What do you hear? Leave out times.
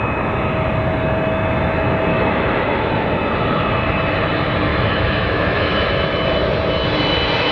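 Boeing 777F freighter's GE90 turbofan engines on final approach, growing louder as the jet comes in low.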